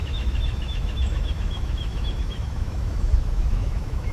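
Rapid, evenly repeated high chirps from a small animal in the wild, about five a second, stopping a little over halfway through, over a low steady rumble.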